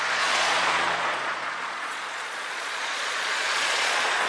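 Two road vehicles drive past close by, one after the other: a car, its tyre and engine noise swelling and fading with the engine note falling as it goes by, then a van passing near the end.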